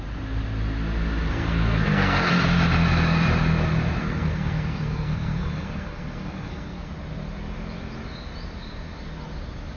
Gongliao, New Taipei City - Traffic noise